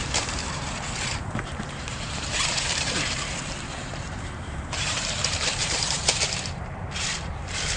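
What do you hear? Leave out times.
Steady rumbling noise of an RC rock crawler driving over loose dirt, its small electric motor and tyres working the ground.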